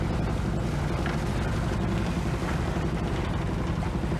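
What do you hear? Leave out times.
The Westerly Centaur's inboard engine runs steadily as the yacht moves under way.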